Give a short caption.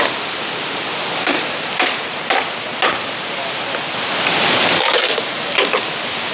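Wood being whacked by hand.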